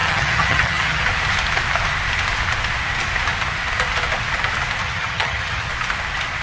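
Steady rain: a dense, even hiss with scattered single drops ticking close by, easing slightly toward the end.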